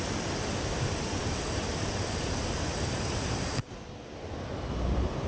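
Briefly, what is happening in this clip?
Steady rush of water pouring over a dam into the pool below, a loud, even noise.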